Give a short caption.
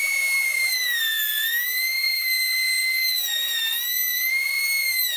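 Power tools in turn. First a router's high whine, whose pitch sags several times as wood is fed into the bit.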